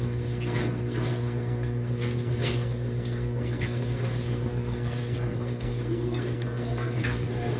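Close mouth sounds of eating by hand: scattered wet lip smacks and chewing clicks as bits of fish are picked off and eaten, over a steady low hum that is the loudest thing throughout.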